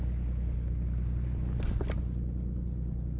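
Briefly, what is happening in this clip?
Steady low drone of an idling engine.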